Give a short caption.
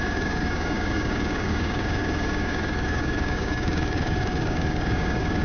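Helicopter in flight heard from inside its cabin: steady engine and rotor noise with a constant high whine over it.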